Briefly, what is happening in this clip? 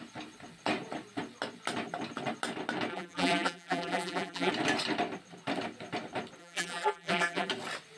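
Spatula scraping and knocking against a metal pot, stirring thick masala paste as it fries.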